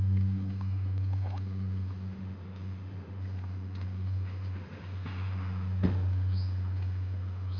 Heisingen, Essen, Deutschland - essen, lanfermanfähre, lake ambience
Am Ufer des Baldeney Sees an einem sonnigen Morgen im Frühsommer. Die Ambience des Sees mit Enten, Vögeln und dem Plätschern des Wassers am Seeufer. Ein Flugzeug kreuzt den Himmel. Im Hintergrund Spaziergänger.
At the seaside on a sunny early summer morning.The ambience of the lake with water and duck sounds. A plane is crosing the sky.
Projekt - Stadtklang//: Hörorte - topographic field recordings and social ambiences
Essen, Germany, 12 April 2014, 09:30